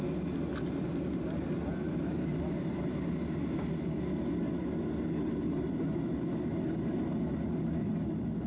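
Steady low rumble inside the cabin of a Boeing 737-700 rolling on the ground: its jet engines running and the airframe and wheels rumbling at an even level. A brief click sounds near the end.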